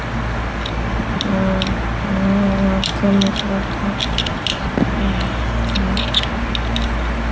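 Sharp little plastic clicks and clacks of Lego bricks as the push-button mechanism of a homemade Lego safe is worked by hand, coming irregularly, a dozen or so.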